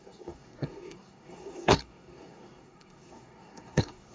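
Scattered faint ticks and three sharper clicks of a USB cable plug being jiggled against a laptop's ports, the loudest about one and a half seconds in. The plug does not fit the laptop's ports without an adapter.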